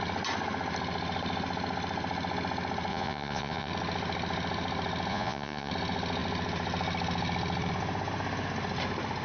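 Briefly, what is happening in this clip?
Caterpillar hydraulic excavator's diesel engine running under load as it digs.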